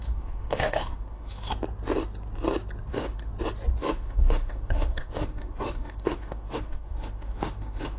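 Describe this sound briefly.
Close-up mukbang eating sounds: noodles slurped in several loud sucks, with crisp biting and crunchy chewing of a pickled cucumber between them.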